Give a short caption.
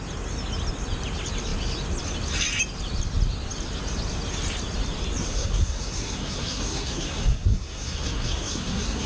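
American goldfinches calling in a steady run of short, high chirps.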